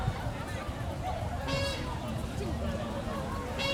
Soundscapes > Urban
Climate Justice March – Gwanghwamun, Seoul
UID: KR-SEOUL-20250927-1500-001 Recorded during a climate justice march (2025기후정의행진) in central Seoul. The procession passes through Gwanghwamun and Sejong-daero with voices, whistles from traffic safety staff, laughter, horns, and surrounding traffic. Over the everyday noise of the Gwanghwamun area, voices and laughter, whistles and horns from traffic safety staff, and the overlapping footsteps of people moving together momentarily shift the rhythm of the city into a different tempo.